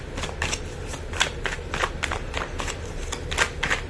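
A deck of tarot cards being shuffled by hand, giving a quiet run of irregular card clicks and flicks, a few each second.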